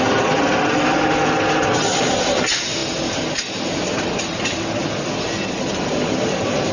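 Roll-forming machine running as a steel rack profile feeds through its rollers: a steady mechanical hum with several tones. A sharp metal clack comes just under three seconds in and a smaller one about a second later, after which the running is quieter.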